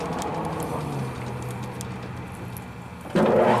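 Metal lathe running steadily while a tap is worked into the bore of the workpiece, with a few light clicks. A man laughs near the end.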